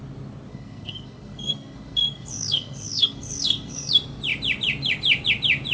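A songbird singing: a few short high chirps, then a run of notes that each slide down in pitch, then a faster trill of short downward-sliding notes near the end.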